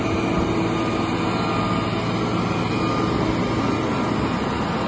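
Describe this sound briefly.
A motor grader's diesel engine running steadily and getting louder as the machine approaches.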